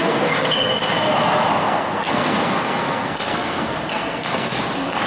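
Badminton rackets striking a shuttlecock in a rally, a string of sharp hits, with sneakers squeaking briefly on the court floor, echoing in a large gym hall.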